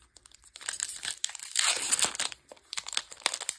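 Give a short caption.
A foil Magic.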